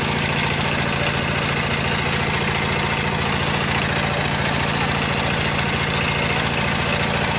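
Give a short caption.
Power tiller's single-cylinder diesel engine running steadily as the tiller drives along, its pitch and level holding constant.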